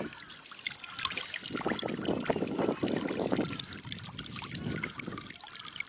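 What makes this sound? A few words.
water dripping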